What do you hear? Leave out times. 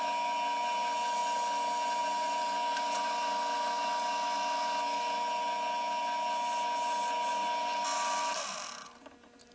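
Drill press running steadily with a constant high whine while pilot holes for the binding screws are drilled into a wooden ski.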